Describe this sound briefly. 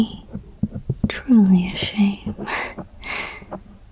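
A woman's soft, close voice murmuring and whispering in short pitched notes that the recogniser could not make into words, with small sharp clicks and scratches close to the microphone between them.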